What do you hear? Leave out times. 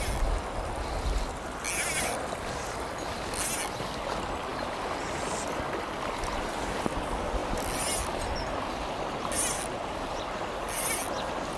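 River flowing steadily, a continuous rushing of water.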